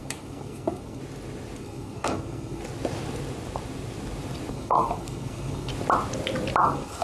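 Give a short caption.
Turkish coffee coming up to the boil in a brass cezve: the foam bubbles and pops in small irregular plops.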